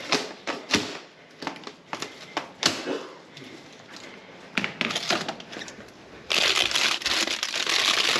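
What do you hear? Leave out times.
Plastic-sleeved net bags of potatoes rustling and crinkling as they are rummaged through and lifted out of a bin.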